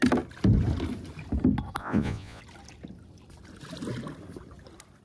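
Kayak paddle strokes: several sudden splashes and knocks in quick succession over the first two seconds, then a softer swish of water about four seconds in.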